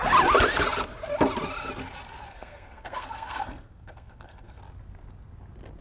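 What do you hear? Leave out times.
Traxxas Stampede 4x4 VXL RC truck's brushless electric motor and drivetrain whining in repeated short throttle bursts, rising and falling in pitch, with quieter pauses between as it crawls over rock.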